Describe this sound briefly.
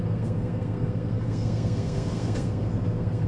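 Mercedes-Benz Citaro C2 Ü Hybrid city bus driving, a steady low drone from its drivetrain.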